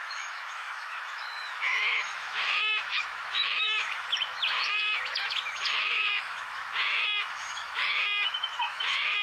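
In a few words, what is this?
cockatoo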